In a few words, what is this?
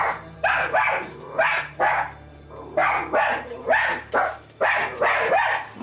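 dog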